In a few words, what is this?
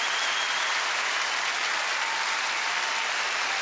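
audience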